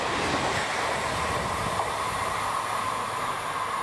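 Express train's ICF passenger coaches passing at high speed: a loud, steady rush of wheels on rail and air as the last coaches go by.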